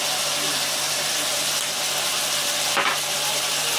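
Chicken hearts and onions sizzling steadily in hot oil in a frying pan, over a faint low hum. A small click about two seconds in and a brief tap near the end.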